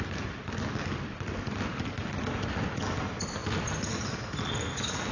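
Several basketballs being dribbled on a gym court, bounces overlapping at an uneven pace, with short high sneaker squeaks on the floor in the second half.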